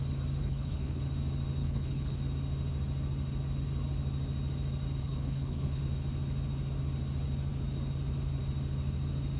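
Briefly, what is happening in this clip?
Helicopter in flight: a loud, steady engine and rotor drone with a thin high whine held throughout.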